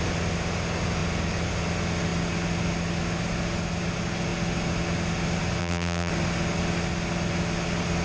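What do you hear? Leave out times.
Single-engine piston airplane's engine and propeller droning steadily in cruise, heard from inside the cockpit.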